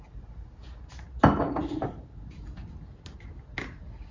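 A few light clicks and one sharper knock about one and a half seconds in, as a small craft-paint jar and its screw lid are handled on a counter.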